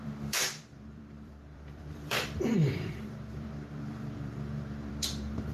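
Pizza dough slapping against bare hands as it is tossed and caught. There are two sharp slaps nearly two seconds apart, and a lighter one a few seconds later.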